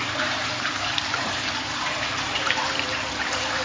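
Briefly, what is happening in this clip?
Water sloshing and trickling in a plastic tub as hands rub and splash water over a soaked kitten's fur, with small splashes and drips throughout.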